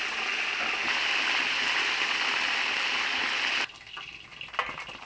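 Chicken pieces sizzling as they deep-fry in a large pot of oil, a loud steady hiss. It cuts off suddenly about three and a half seconds in, leaving a few light metal clicks.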